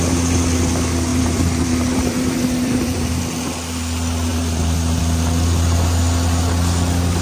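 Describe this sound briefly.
A boat's motor running steadily with a low hum, dipping in level briefly several times.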